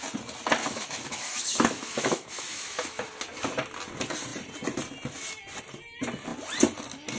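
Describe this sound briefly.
Cardboard toy boxes and a styrofoam packing insert being handled and pulled open: irregular rustling and scraping with many short clicks and knocks.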